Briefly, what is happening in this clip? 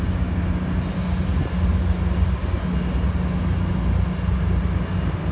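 Metrolink commuter train slowing into a station.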